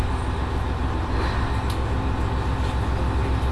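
Komatsu SA6D140HE-2 six-cylinder common-rail diesel engine of a JR Shikoku 1500-series railcar idling steadily with a low throb while the railcar stands still, heard from inside the car. A couple of faint clicks come through.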